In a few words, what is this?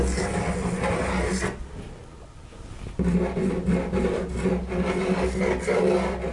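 pastel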